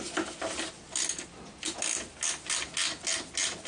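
Hand socket ratchet clicking as it is worked back and forth to run in a long carburettor mounting bolt, left slack and not yet tightened. A few scattered clicks come first, then a steady run of about three clicks a second.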